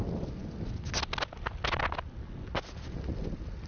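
Riding a bicycle along a paved road: wind noise on the microphone, with sharp clattering rattles from the bike about a second in, just before two seconds, and once more near three seconds.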